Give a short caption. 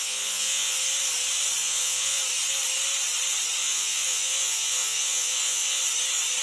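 Angle grinder with a sanding disc running steadily, sanding the wooden handle of a cleaver. The motor's whine wavers as the disc bears on the wood.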